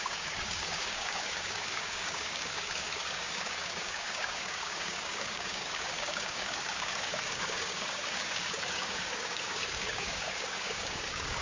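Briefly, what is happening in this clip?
Pumped water running down a newly built stone cascade, splashing and trickling over rocks and cobbles into the pond, on its first test run.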